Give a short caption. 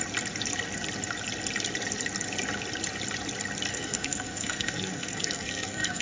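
Aquarium water bubbling and trickling steadily, with a dense run of small pops and splashes.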